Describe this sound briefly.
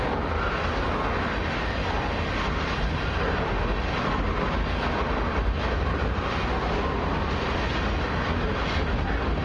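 Loaded freight cars (flatcars carrying wind turbine blades) rolling past close by. The steel wheels rumble steadily on the rails.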